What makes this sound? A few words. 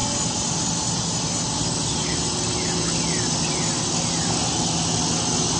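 machine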